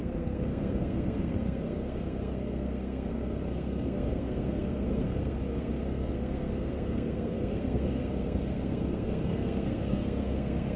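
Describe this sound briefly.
Yamaha Ténéré motorcycle riding along at road speed: its engine running steadily under a heavy rumble of wind noise on the bike-mounted camera.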